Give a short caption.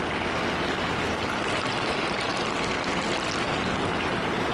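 Pieces of stuffed tofu and bitter gourd sizzling as they shallow-fry in a little oil in a nonstick frying pan.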